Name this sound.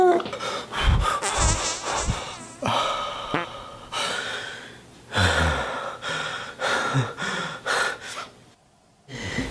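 breathing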